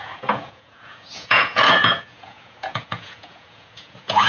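Knocks and clinks against a stainless steel mixing bowl, loudest a couple of seconds in. Near the end an electric hand mixer switches on and runs steadily with a low hum.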